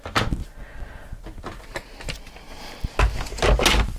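Small clicks and light handling of paper on a tabletop, then a plastic paper trimmer set down and pushed into place, giving two heavier knocks near the end.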